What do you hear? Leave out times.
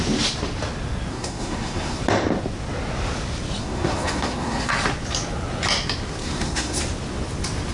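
Hands working in an RC truck's chassis: scattered clicks, scrapes and rustling of plastic parts and wires as the battery adapter and connectors are pulled out and handled.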